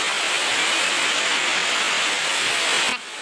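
Heavy rain pouring, a steady loud hiss that drops away suddenly for a moment near the end.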